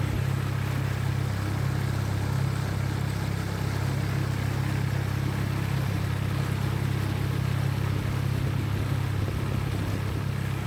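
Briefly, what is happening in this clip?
Yamaha 25 hp outboard motor running steadily at an even pitch, pushing an inflatable boat along.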